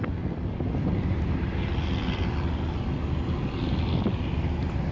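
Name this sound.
engine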